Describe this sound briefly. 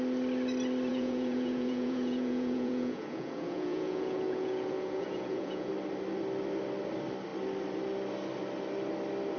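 Bus engine heard from inside the cabin under way, its note stepping down and climbing again with gear changes and throttle.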